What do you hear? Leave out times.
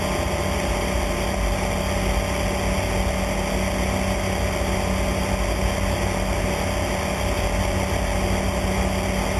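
Light aircraft's engine and propeller droning steadily in flight, with a constant rush of air noise.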